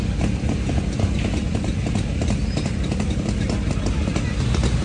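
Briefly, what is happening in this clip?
Old cars and motorcycles running at low speed as they roll past, under a steady low engine rumble with a rapid, uneven popping from the motorcycle engines.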